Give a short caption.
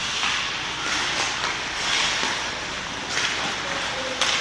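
Game sounds.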